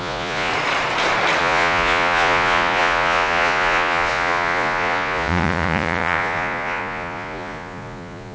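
Audience applauding, building quickly to a steady level and fading away over the last couple of seconds.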